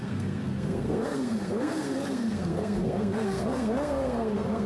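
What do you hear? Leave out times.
Motor vehicle engines revving, their pitch climbing and dropping several times in quick succession.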